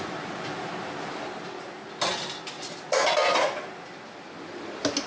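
A kitchen drawer pulled open with the metal cutlery in its tray clattering and clinking, loudest a little after three seconds in, after a single knock about a second earlier and followed by a couple of small clicks.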